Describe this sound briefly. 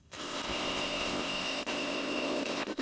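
Power drill with a step bit cutting a half-inch hole through the trailer's sheet-metal wall.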